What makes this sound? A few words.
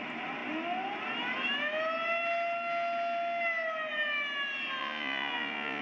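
siren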